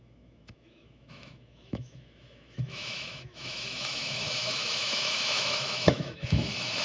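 A steady rubbing hiss starts about two and a half seconds in and runs on with a few brief breaks, with several sharp knocks near the end.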